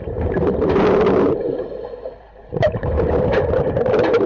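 A diver's exhaled air bubbling out of a regulator underwater, heard close to the camera: two long exhalations of about two seconds each, full of crackling bubble pops, with a short gap between them.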